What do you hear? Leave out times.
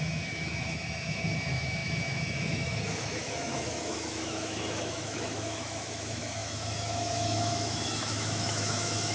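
Steady whir and hum of a 200 W pulse laser cleaning machine's cabinet running, with a low hum and a few held tones over fan-like hiss.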